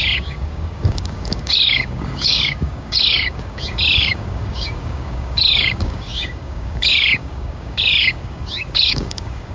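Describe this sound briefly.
A small songbird giving single sharp chirps, each falling quickly in pitch.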